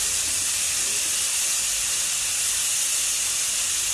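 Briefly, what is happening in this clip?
Aluminium stovetop pressure cooker hissing steam at its weight valve as the pressure builds.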